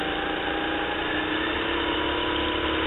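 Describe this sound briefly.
Indoor racing go-kart heard on board.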